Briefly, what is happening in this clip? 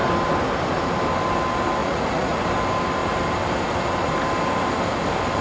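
Stationary Seoul Line 1 electric commuter train running steadily at the platform.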